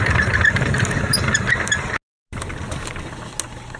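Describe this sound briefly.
Plastic toy tram (Dickie Toys City Liner) rolling along, its wheels and body giving a steady rattling clatter with small clicks.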